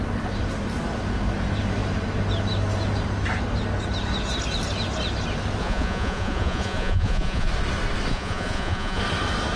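Jet engines of a Boeing 787-10 Dreamliner on final approach to landing, a steady low hum, with birds chirping. About seven seconds in, a sudden loud low rumble takes over and slowly fades.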